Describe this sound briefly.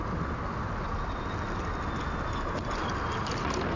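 Steady wind and rolling noise from riding an early-1970s Peugeot UJ-10 ten-speed bicycle.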